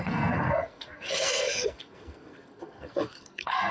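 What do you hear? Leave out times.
Close-miked eating sounds: wet chewing and mouth smacking, with squelching as a hand mixes rice into curry, in irregular bursts with short pauses.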